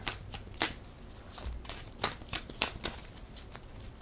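A tarot deck being shuffled by hand: a quiet string of irregular card clicks and slaps.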